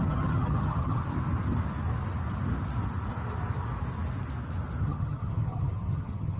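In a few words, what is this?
cricket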